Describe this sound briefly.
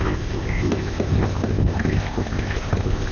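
Water lapping and splashing against the hull of a moving kayak: many small, irregular splashes and trickles.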